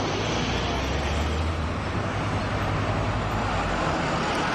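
Double-decker bus driving past: a steady low engine hum under loud road and traffic noise.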